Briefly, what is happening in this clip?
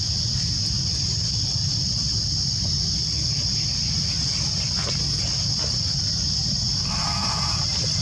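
Steady high-pitched insect chorus droning without a break over a low, even background rumble, with a few faint short calls now and then.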